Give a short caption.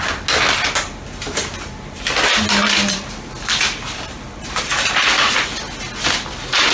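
Sheets of paper rustling and shuffling as a stack of school papers and coloring pages is leafed through and sorted by hand, in short irregular swishes.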